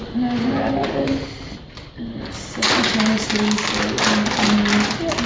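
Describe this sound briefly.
Indistinct women's voices talking in a room, too low to make out.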